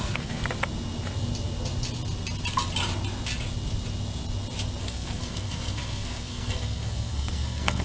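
A raccoon's paws dabbling in a shallow tub of water, giving small splashes and clicks that are busiest about two and a half seconds in, over a steady low hum.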